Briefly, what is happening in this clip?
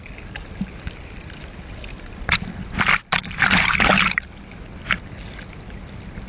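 Small waves slapping and sloshing against a sailboat's hull at the waterline, close to the water. There are sharp splashes.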